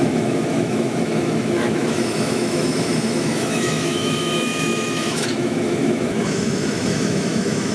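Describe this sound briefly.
A lit forge's burner running with a steady rushing noise.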